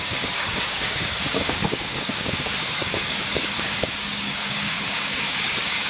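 Machinery engine running steadily on a concrete pour, with scrapes and knocks of hand tools working wet concrete. A steady low drone comes in about four seconds in.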